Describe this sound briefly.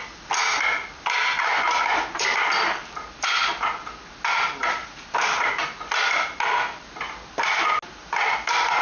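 Wing Chun wooden dummy (mook yan jong) struck by forearms and palms.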